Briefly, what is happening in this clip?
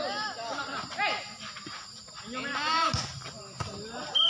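Volleyball rally: young players shouting calls.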